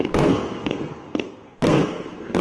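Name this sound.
firework cake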